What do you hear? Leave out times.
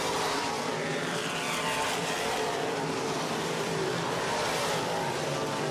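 Several dirt-track stock cars racing around the oval, their engine notes overlapping.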